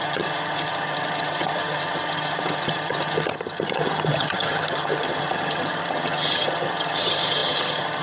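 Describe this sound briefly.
Underwater recording through a camcorder housing: a steady electrical hum from the camera.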